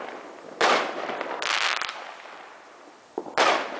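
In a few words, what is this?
fireworks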